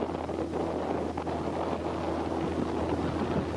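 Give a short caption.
A small boat's motor running steadily while underway, its note holding even, with water rushing past the hull and wind on the microphone.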